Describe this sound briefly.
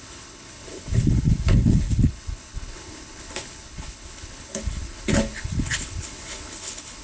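Empty plastic PET bottle on a rope being knocked about by a Rottweiler puppy: scattered sharp plastic clicks and taps.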